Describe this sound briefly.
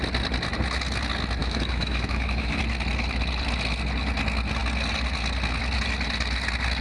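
Miss Geico offshore racing catamaran's engines running steadily at low speed, a deep rumble under a steady high whine.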